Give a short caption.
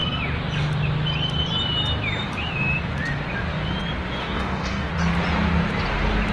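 Songbirds singing: a busy run of quick rising and falling whistles and chirps, with a few long, flat held notes. They sing over the steady rush of a fast-flowing river.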